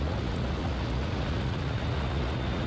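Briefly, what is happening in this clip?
A Porsche driven hard on a race track, heard from a low-mounted camera: a steady mix of wind buffeting on the microphone, tyre and road noise and the engine underneath, with the car reaching about 100 mph on the straight.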